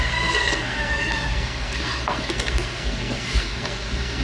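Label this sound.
rooster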